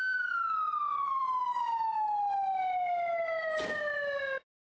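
Ambulance siren giving one long wail: its pitch rises, holds briefly, then slides slowly down before cutting off abruptly near the end. A single thump comes just before the cut-off, as the ambulance's rear door is shut.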